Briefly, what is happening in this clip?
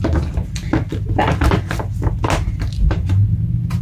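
Plastic mailer bag being slit with an X-Acto knife and pulled open by hand.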